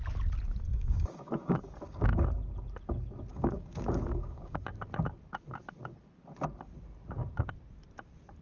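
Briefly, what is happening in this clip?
Irregular knocks, clicks and rustles of a smallmouth bass and fishing tackle being handled in a plastic sit-on-top kayak while the lure is worked out of the fish's mouth.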